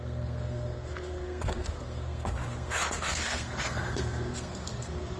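A steady low mechanical hum, with two sharp clicks before the middle and a short burst of rustling noise about two and a half seconds in.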